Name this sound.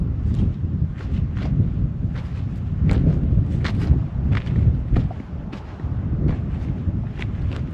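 footsteps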